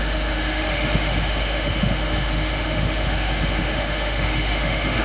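A large diesel engine idling steadily.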